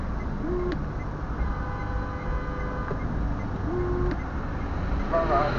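Steady low rumble of a car idling at a standstill, heard from inside the cabin, with three short low hooting tones over it: one at the start, one about half a second in and one about four seconds in.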